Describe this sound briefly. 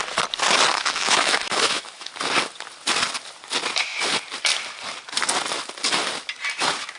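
Footsteps crunching through snow at a walking pace.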